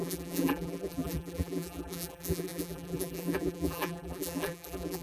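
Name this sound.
vegetable peeler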